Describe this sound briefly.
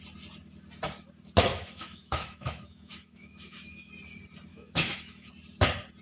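A ball thrown at a hanging basket, landing and bouncing on paving blocks: a handful of short, sharp knocks.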